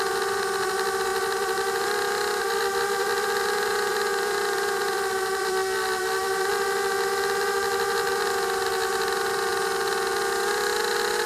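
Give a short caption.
Electric motors and propellers of a small camera-carrying RC aircraft whining steadily in flight, heard from the onboard camera.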